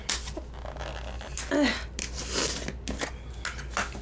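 Plastic kimchi jar being handled and its lid worked: a few sharp plastic clicks and knocks with short rustling.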